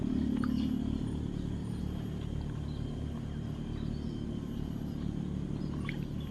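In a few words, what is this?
motor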